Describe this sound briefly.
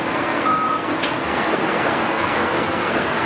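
Steady din of heavy diesel construction machinery working together: tracked excavators, a wheel loader and a mobile rock crusher processing demolition rubble.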